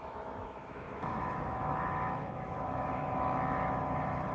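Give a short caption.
Set of Vietnamese kite flutes (sáo diều) hung under a kite flying high in strong wind, droning several steady tones at once.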